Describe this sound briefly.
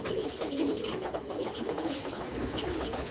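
Racing pigeons cooing, a low steady murmur of calls.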